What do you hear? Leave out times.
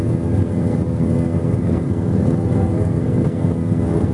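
Helicopter heard from inside the cabin in steady flight.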